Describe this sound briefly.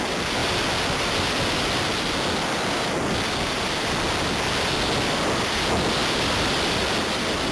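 Airflow rushing over the onboard microphone of a 1/6 scale BAC IV model glider in flight.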